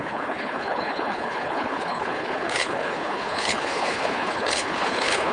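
TEP70 passenger diesel locomotive with its train approaching, its 16-cylinder diesel engine and the running gear growing steadily louder. From about halfway through, a few sharp clicks come from the wheels passing over the track.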